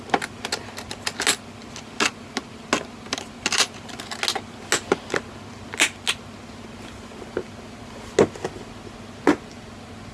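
Metal latches of a small aluminium case being flicked open and shut: a run of sharp, irregular clicks and snaps that thins out in the last few seconds.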